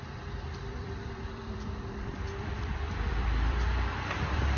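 DSB IC3 (MF) diesel multiple unit running along the platform past close by, its low rumble building and growing loud as the cars go by in the second half.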